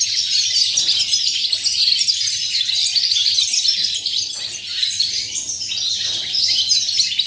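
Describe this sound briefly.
Caged European goldfinches singing: a continuous, fast, tinkling twitter of high notes with no pauses.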